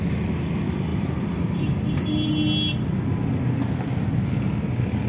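Steady street traffic noise, with a short vehicle horn toot about one and a half seconds in.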